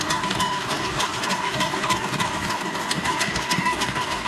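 Electric mandoline slicer's motor running with a steady, slightly wavering whine and a fast run of clicks as its thick julienne blade cuts a carrot into sticks.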